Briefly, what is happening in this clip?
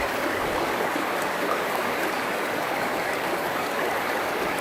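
Shallow, clear river water running over and between rocks in a riffle: a steady, fairly soft rush and burble.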